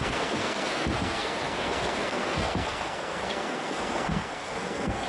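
Rushing whitewater of a river rapid around a canoe, with several short low thumps every second or two.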